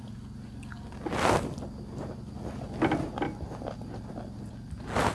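People eating rice by hand at a table and chewing, with three short bursts of noise, the loudest about one and a half seconds in, over a steady low hum.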